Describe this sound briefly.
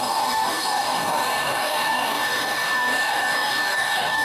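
Electric heat gun running steadily, blowing hot air onto a rubber coolant hose to soften it, a steady rush of air with a thin fan whine above it.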